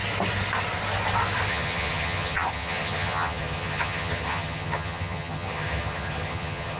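Chicken and tomato stew sizzling steadily in a hot skillet, with a little water just added, while a spatula stirs it. A few sharp knocks of the spatula against the pan come through the sizzle.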